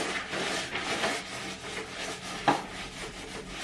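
Paintbrush brushing thick white matt emulsion onto a wall: quick, scratchy back-and-forth strokes, several a second, with one sharp knock about two and a half seconds in.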